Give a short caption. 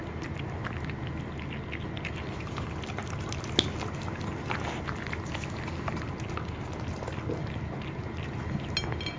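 A cat and a corgi eating raw salmon pieces: faint, scattered wet chewing and lip-smacking clicks.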